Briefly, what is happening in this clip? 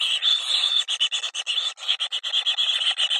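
Kingfisher nestlings giving a continuous, rapid, high-pitched begging chatter.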